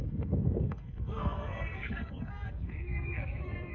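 Wind buffeting the microphone throughout. About a second in, a short sharp crack like a cricket bat hitting the ball, then players shouting to each other loudly.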